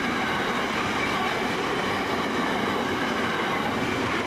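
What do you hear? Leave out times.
Freight train's intermodal container wagons rolling past at about 80 km/h: a steady noise of steel wheels running on the rail, with faint high ringing tones above it.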